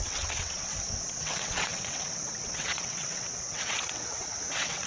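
Insects droning steadily at a high pitch over the rush of a shallow stream, with irregular splashes of a person wading through the water.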